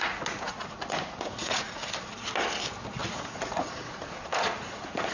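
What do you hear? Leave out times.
Large paper sheets rustling as they are lifted and shifted in a poster frame.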